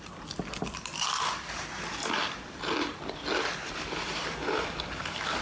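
Close-up crunching and chewing of crispy, batter-fried chicken on a stick: a handful of short, irregular crunches as the fried coating is bitten and chewed.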